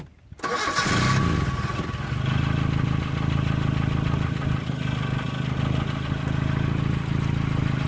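1977 Honda Civic CVCC's four-cylinder engine starting: it catches a little under half a second in, revs up briefly, then settles into a steady idle.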